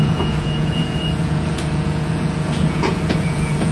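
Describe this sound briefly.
Interior running noise of a Yutong electric single-decker bus.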